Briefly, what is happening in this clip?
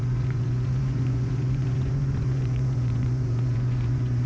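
Onboard sound of an electric RC model plane in flight: its Sunnysky 2216 brushless outrunner motor and propeller drone at a steady pitch, under an even rush of air past the airframe.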